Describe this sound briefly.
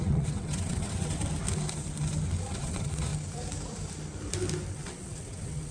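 Gas-stove burner flame burning under long brinjals on a wire roasting rack, a steady low rumble, while the oiled skins crackle and sizzle now and then as they char.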